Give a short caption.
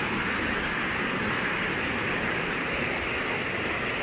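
Steady rush of water falling over the Moramo Waterfall, an even, unbroken noise.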